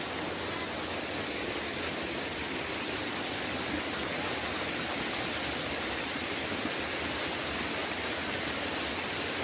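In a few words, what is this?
flowing water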